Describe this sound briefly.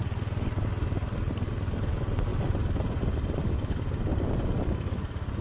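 Motorcycle engine running steadily while riding along a narrow, bumpy dirt footpath, with wind rumbling on the microphone.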